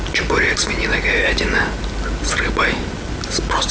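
A man whispering, with several short sharp clicks between the words.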